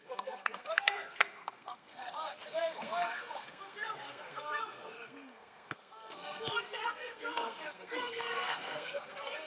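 Distant shouts and calls of voices on a football pitch, patchy and overlapping. A few sharp knocks come about half a second in.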